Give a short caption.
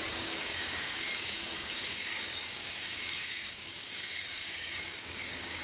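Double-stack intermodal container cars rolling past close by.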